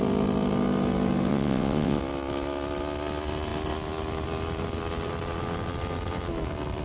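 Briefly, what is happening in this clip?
Motorcycle engine pulling through the gears.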